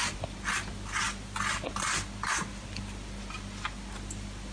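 Knife spreading butter on toast: faint short scrapes, about two a second, which stop about halfway through.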